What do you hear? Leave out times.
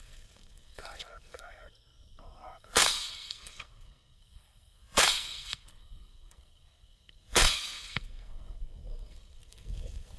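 Five rifle shots fired at wild boars.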